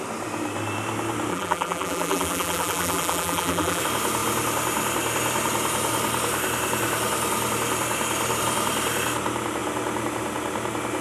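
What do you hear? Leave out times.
Belt grinder running.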